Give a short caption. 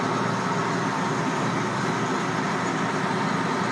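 Case 1570 tractor's six-cylinder diesel engine running steadily under load, heard from inside the cab, while driving a 7-foot Rhino rotary mower through tall grass.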